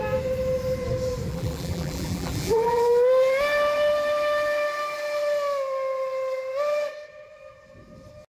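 Steam locomotive departing with its whistle blowing: a steady whistle tone over the low rumble of the train, then a louder long blast about two and a half seconds in that slides up in pitch and is held for about four seconds. The sound cuts off abruptly near the end.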